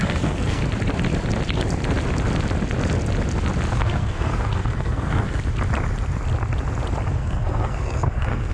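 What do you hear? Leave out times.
Wind buffeting the microphone of a camera on a moving motorcycle, a steady low rumble, with hiss from the tyres on a rain-soaked road.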